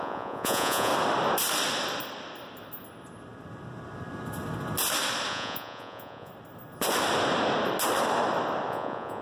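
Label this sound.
rifle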